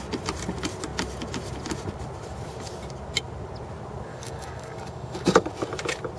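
Small ratchet clicking in quick strokes, about four or five a second, as the screws holding the mass airflow sensor to the intake tube are backed out. This is followed by a few scattered clicks and a louder short clatter of metal and plastic near the end.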